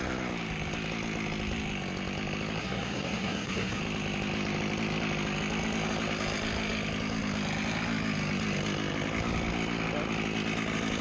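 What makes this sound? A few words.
chainsaw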